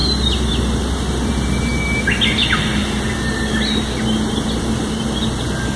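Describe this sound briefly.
Wild birds calling in the forest: short, scattered chirps and quick whistled notes, some sweeping down in pitch.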